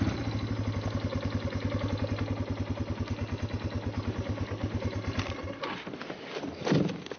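ATV engine dropping to idle just after the start, running with an even, pulsing beat, then shut off about five and a half seconds in. A single sharp thump follows about a second later.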